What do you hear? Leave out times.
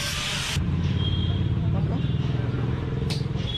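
Handheld electric angle grinder cutting metal, a hard hiss over a whining motor whose pitch sags and recovers as the disc bites and eases. It runs in several passes.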